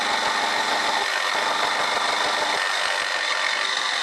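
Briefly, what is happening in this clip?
Milling machine spindle running with an end mill cutting two small steel crank web plates held in a vise: a steady cutting sound with a faint high whine.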